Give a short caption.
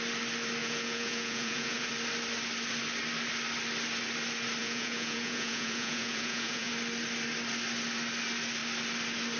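Mikron VCE800ProX milling machine, its spindle running at constant speed while a small end mill cuts a shallow path into a metal block: one steady tone over an even hiss.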